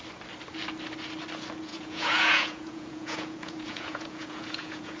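Nylon fabric of a diving wing's air cell and a bungee cord rustling and scraping as the cord is handled and threaded through the edge tabs, with one louder rustle about two seconds in. A faint steady hum sits underneath.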